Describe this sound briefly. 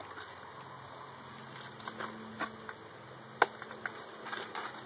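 A faint steady low hum with a few sharp clicks or knocks.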